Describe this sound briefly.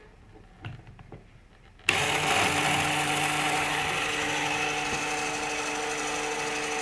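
A few light clicks.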